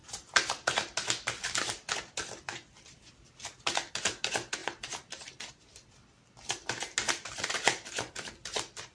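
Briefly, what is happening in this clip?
A deck of oracle cards being shuffled by hand.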